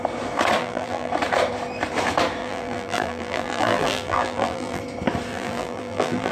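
Cardboard and paper packaging being handled: scattered light clicks, taps and rustles, irregular, a few every second, over a faint steady hum.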